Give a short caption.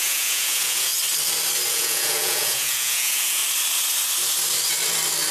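Angle grinder with a cut-off wheel cutting through a steel sawmill blade.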